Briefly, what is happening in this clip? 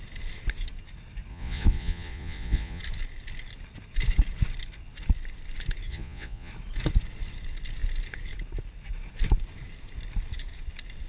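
Downhill mountain bike with a dual-crown fork riding down a dirt trail: tyres running on dirt, with the chain and bike rattling and sharp knocks over bumps.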